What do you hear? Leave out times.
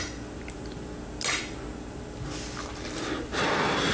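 Metal chopsticks clicking and clinking against a large glass bowl of ramen as noodles are stirred and lifted, with wet slurping sounds between.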